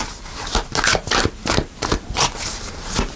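A deck of tarot cards being shuffled by hand: a run of irregular card snaps and slaps, with sharper clicks about half a second in and again near the end.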